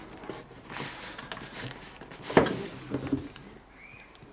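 Cardboard box and packaging being handled: light rustling and small clicks, with one sharp knock about two and a half seconds in.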